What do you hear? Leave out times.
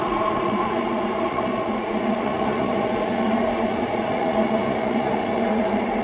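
A dense drone of many steady held tones over a rushing haze, played by a sound installation through horn loudspeakers.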